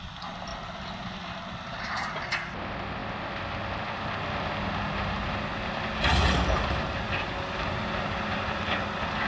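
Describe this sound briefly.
An International Harvester 1086 tractor's six-cylinder turbo-diesel is running a Vermeer bale processor whose flail chopper shreds a round bale of corn stalks and blows the bedding out, with small clicks of flying stalks throughout.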